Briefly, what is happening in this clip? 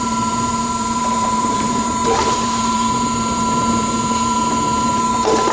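Mark 1848 hydraulic surface grinder running, its hydraulic system humming steadily as the table traverses back and forth.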